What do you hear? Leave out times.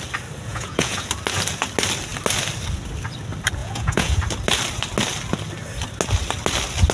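Knife cutting into a firm green mango.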